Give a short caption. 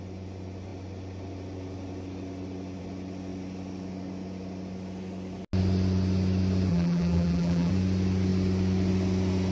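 Steady cabin drone of a propeller aircraft's engine and propeller in cruise, a low even hum.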